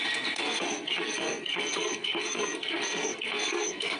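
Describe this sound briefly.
A power press running an automatic one-stroke punch-and-hole washer die, stamping washers from steel strip in a fast, continuous metallic clatter. A steady high whine runs alongside the clatter and drops out briefly a few times.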